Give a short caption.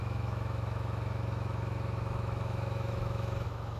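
Heavy equipment engine running steadily, with a deep, even note.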